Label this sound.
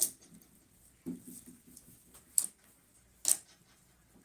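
slime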